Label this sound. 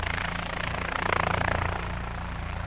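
drone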